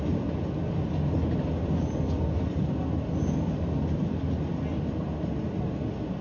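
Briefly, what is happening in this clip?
Riding inside a moving city bus: a steady rumble of engine and road noise.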